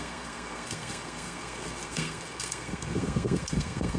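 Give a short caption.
Plastic-wrapped, strapped shipping box being handled and unwrapped: a few sharp clicks and knocks.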